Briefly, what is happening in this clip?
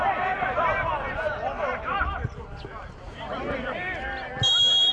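Referee's whistle.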